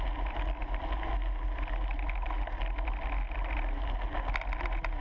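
Wind rushing over the microphone of a camera moving along a gravel track, a steady loud rumble, with crunching and rattling from the gravel underneath.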